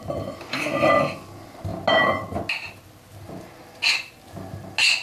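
A utensil scraping and tapping crumbled cheese-and-margarine mixture off a ceramic plate into a glass mixing bowl: about five short clinks and knocks, roughly a second apart, a few of them ringing briefly.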